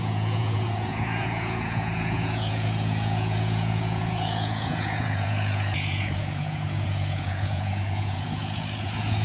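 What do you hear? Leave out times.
Heavily ballasted tractor's diesel engine running steadily under heavy load as it pulls a harrow through the soil, a constant low drone.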